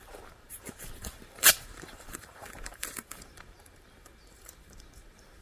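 Footsteps on a grassy dirt track, soft scattered crunches and rustles, with one sharp crack about one and a half seconds in that is the loudest sound. The steps grow fainter in the last couple of seconds.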